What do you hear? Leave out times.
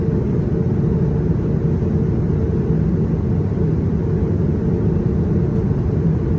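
Steady low drone of a jet airliner in cruise, heard inside the cabin: engine and airflow noise at a window seat beside the engine.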